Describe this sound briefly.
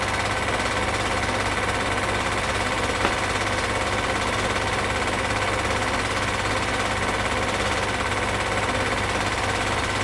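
Film projector running.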